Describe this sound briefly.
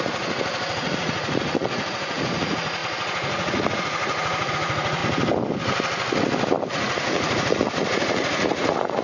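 Honda NSS300 Forza scooter's single-cylinder engine idling steadily.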